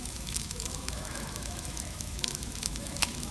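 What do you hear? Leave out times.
Cubes of Olein 55 wagyu beef sizzling as they sear in wasabi butter on a flat metal griddle, a steady hiss with frequent small pops and crackles of spitting fat.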